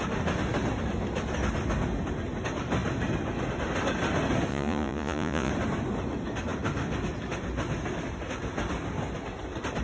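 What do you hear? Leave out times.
Norfolk Southern manifest freight train's cars rolling past: a steady rumble of steel wheels on rail with repeated clicking over the rail joints.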